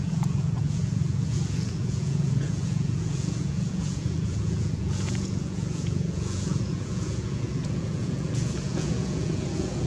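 Steady low drone of a motor vehicle engine running nearby, with soft rustling of dry leaves as the macaques shift about. A brief high squeak comes near the end.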